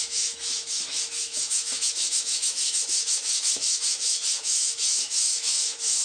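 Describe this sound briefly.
An electric sander hooked to a dust-extraction hose runs steadily on Tasmanian oak.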